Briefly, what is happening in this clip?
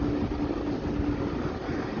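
Wind buffeting the microphone over the steady drone of a distant aircraft's engines.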